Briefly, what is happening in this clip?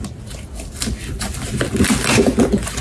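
Thin protective wrapping on a new handbag crinkling and tearing as it is cut with scissors and pulled off, in scattered short rustles and clicks.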